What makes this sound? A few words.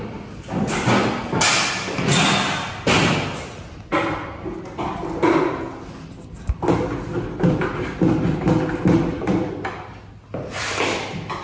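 knocks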